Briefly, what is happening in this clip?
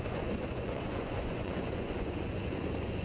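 Steady wind rush and engine noise of a motorcycle at riding speed, picked up by a camera mounted on the bike.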